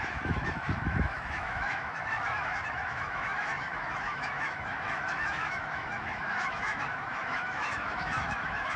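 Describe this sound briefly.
A large flock of geese calling in flight: a dense, continuous chorus of many overlapping honks at an even level.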